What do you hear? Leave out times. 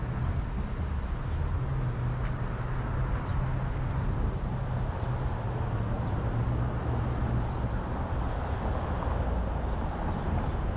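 City traffic heard from a moving car: a steady low rumble of engine and tyre noise on the road, with other vehicles passing.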